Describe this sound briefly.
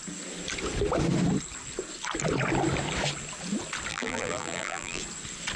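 Paddle strokes on a small river boat.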